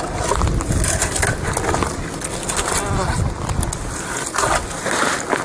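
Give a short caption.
Dry desert brush rustling and crackling and gravel crunching as a metal detector's coil is swept low through the scrub and its operator steps slowly along; a string of short, irregular scrapes and snaps.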